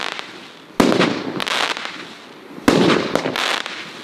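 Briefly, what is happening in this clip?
Elite Fireworks' Poison Pogo 200-gram consumer fireworks cake firing its 1-inch tubes.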